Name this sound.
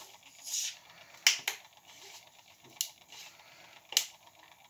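plastic bottle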